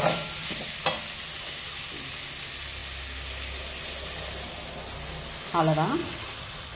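Diced vegetables sizzling in a hot aluminium kadai, with a metal ladle clicking and scraping against the pan a couple of times early on as they are stirred. Water is then poured into the pan over the ladle, so the vegetables can cook through.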